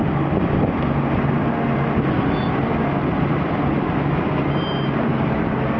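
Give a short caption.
A 535B dual-arch skidder's diesel engine running steadily with an even, low hum.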